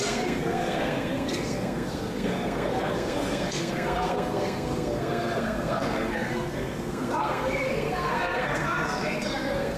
Kortenbos, Den Haag, Nederland - BBQ garden party
The sound of a BBQ party my neighbors had last summer. Recorded from my bedroom window.
Recorded with Zoom H2 internal mics.
Den Haag, Netherlands, 4 June 2015, 23:30